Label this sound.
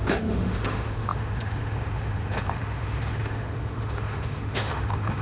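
door latch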